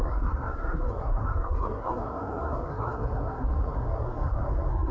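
Steady wind rumbling on the microphone, with several birds giving short, gliding calls during the first three seconds.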